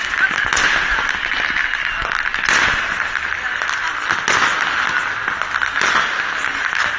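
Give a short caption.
Fireworks and firecrackers going off around a town, a run of scattered bangs and cracks at uneven intervals, some louder than others.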